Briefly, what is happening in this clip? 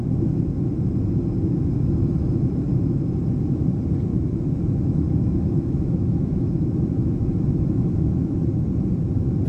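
Steady low roar inside the cabin of a Boeing 767-300ER airliner in flight, from the engines and the air rushing past, with faint steady whines above it.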